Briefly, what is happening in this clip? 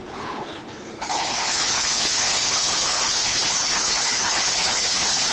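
Panasonic robotic MIG welding torch arc-welding a steel beam, a steady loud hissing crackle of the arc and spatter.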